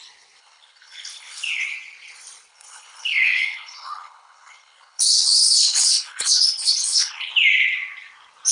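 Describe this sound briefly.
Forest birds chirping and calling: many short, high notes, each sliding downward, coming in overlapping flurries with brief pauses between.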